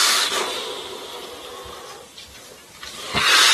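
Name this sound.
vape drag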